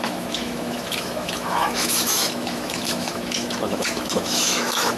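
Close mouth sounds of people eating fried chicken and rice with their hands: wet chewing and smacking in short bursts, with light clicks, over a faint steady hum.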